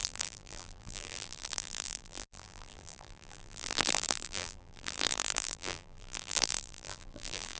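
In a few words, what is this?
slime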